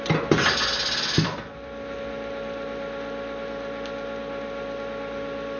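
Haas vertical mill spindle taking a CAT40 tool holder: a knock as the holder is pushed into the spindle, about a second of air hissing from the spindle while the tool release is held, then a clunk as the tool is clamped. After that the machine hums steadily.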